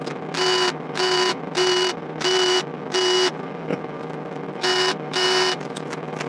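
Power drill with an abrasive bob spinning in short bursts against a metal gauge panel, whining and grinding for about a third of a second each time as engine-turned swirls are cut one by one. Five evenly spaced bursts come, then a pause, then two more.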